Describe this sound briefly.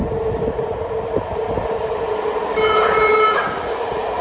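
BART Legacy Fleet train pulling into an underground station.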